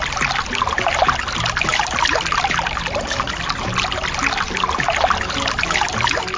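Water running from a tap into a washtub, splashing steadily as plates are washed in it.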